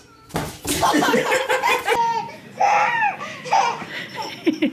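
Loud laughter starting about half a second in, turning near the end into a quick run of short, rhythmic laughs.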